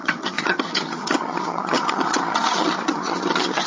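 Irregular plastic clicks and rustling from hands working the interior liner and pads of a modular motorcycle helmet while fitting intercom speakers, with a faint steady hiss behind.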